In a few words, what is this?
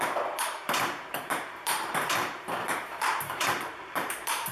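table tennis ball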